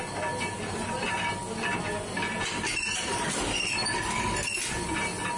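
Paper plate making machine running, with a continuous mechanical noise full of clicks and knocks over a steady tone. The knocks are loudest in the middle of the stretch.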